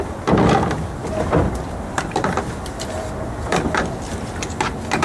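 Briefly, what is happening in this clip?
Dishes being hand-washed in a stainless steel bowl of water: irregular swishes of water and scrubbing, with short knocks and clinks of cups and plastic dishes.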